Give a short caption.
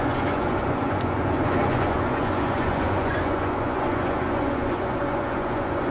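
Kyoto City Bus diesel engine and road noise heard from inside the cabin.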